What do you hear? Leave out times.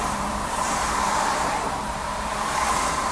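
Car driving in traffic: a steady low rumble of engine and tyres on the road.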